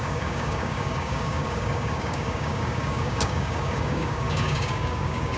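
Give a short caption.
A 2002 Ford F150's V8 engine idling steadily, heard from beneath the truck by the drive shaft.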